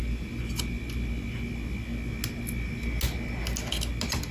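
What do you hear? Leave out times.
Irregular light clicks and taps from hands fitting the reverse-shifter servo linkage into a nitro RC truck's chassis, small plastic and metal parts knocking as they are seated.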